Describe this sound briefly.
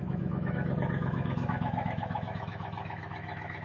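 Ford 5.4 Triton V8 starting.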